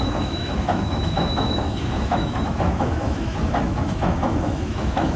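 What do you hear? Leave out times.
The Waverley's triple-expansion diagonal steam engine running at speed: a steady mechanical rumble with a rhythmic clatter and knocking from the cranks and connecting rods, and a thin high whine that comes and goes.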